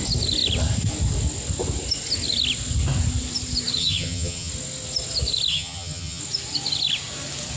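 A bird singing a short run of high notes that fall in pitch, the phrase repeated six times at roughly one-and-a-half-second intervals.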